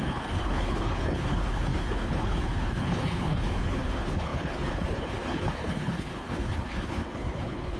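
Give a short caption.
TransPennine Express Class 185 diesel multiple unit passing close by along a platform line, its Cummins diesel engines running under the cars with the rumble of wheels on rail.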